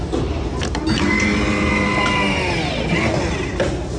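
Arm-in automatic blood pressure monitor starting a measurement: a couple of clicks, then its small motor runs for about two seconds and winds down in pitch, followed by another click near the end.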